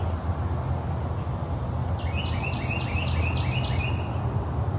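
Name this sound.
bird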